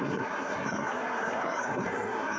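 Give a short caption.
Eurocopter AS365 Dauphin (Dolphin) helicopter's engines and rotor running as it climbs away, a continuous rumble that swells and dips with a thin steady whine above it.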